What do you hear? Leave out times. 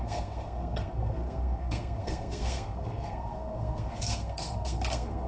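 Irregular metallic clicks and clinks from a screwdriver working screws on the sheet-metal case of a desktop computer power supply unit as it is handled, with a few louder knocks. A steady low hum runs underneath.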